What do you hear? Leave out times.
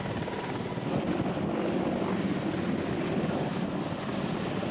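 Mil Mi-26 heavy-lift helicopter's turbines and rotor running loud and steady as it lifts off close by.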